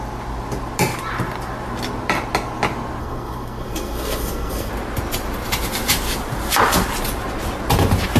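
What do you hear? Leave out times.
Chef's knife cutting onions on a wooden cutting board.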